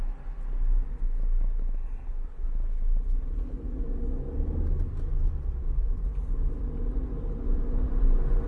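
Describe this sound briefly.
Car engine and road rumble heard from inside the cabin as the car pulls out of a parking space and drives off.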